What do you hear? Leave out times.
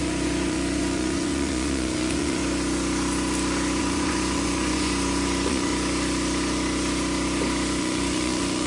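An engine running steadily at one even pitch, a constant hum without change, with a few faint clicks over it.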